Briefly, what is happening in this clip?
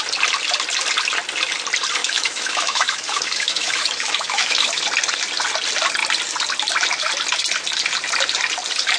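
Water trickling and splashing steadily into a garden fish pond, a continuous fine crackle of splashes with no change in level.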